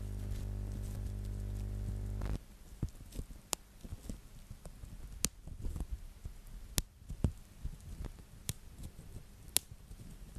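A steady low hum cuts off suddenly about two and a half seconds in. Then plastic bubble wrap crinkles under fingers close to the microphone, with about seven sharp single bubble pops a second or two apart.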